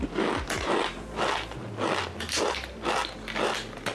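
A person chewing a crunchy packaged snack (Boyki), about two crunches a second, close to a clip-on microphone.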